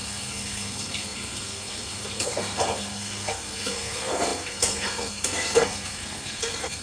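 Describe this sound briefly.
Chopped onions frying in hot oil in a steel wok.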